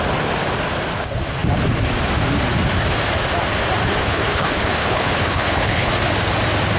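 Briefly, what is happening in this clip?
Ocean surf breaking and washing in, with wind buffeting the microphone.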